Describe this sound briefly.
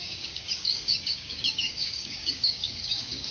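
Dense chirping of insects and birds.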